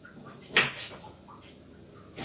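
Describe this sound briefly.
Knife knocking on a cutting board as raw chicken is chopped into pieces: about six separate, irregular knocks.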